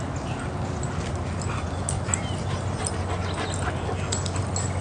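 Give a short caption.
Scattered crunching clicks, like footsteps on a leaf-strewn dirt path, over a steady low hum.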